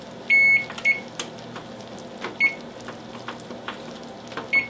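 Electric oven's touch control panel beeping as its keypad buttons are pressed to set broil for about 3 minutes: one longer beep about half a second in, then three short beeps spread over the next few seconds, with a steady low hum underneath.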